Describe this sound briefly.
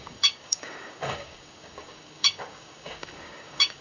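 ToolkitRC M6 battery charger beeping as its menu buttons are pressed.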